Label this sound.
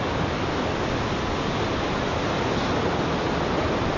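ocean waves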